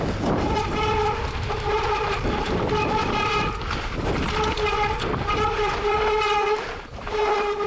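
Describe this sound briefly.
Mountain bike on a downhill run: rushing tyre and wind noise.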